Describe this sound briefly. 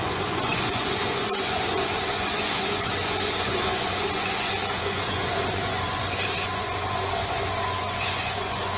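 Automatic rotary-disc vial crimp capping machine running.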